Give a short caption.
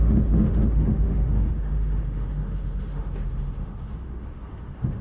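Motor vehicle engine and road noise, a steady low rumble that gradually fades.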